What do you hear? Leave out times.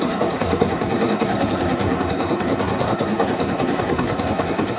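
ALFA domestic sewing machine running steadily at speed, sewing a zigzag stitch along the edge of two layers of cotton. It gives a fast, even chatter of needle strokes without a pause.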